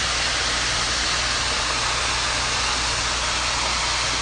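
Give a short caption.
Battered oysters deep-frying in 350 °F canola oil, a steady sizzling hiss; they are floating, the sign they are done.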